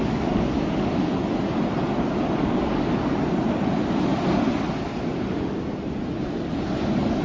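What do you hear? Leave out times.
Sea waves breaking and washing onto the beach.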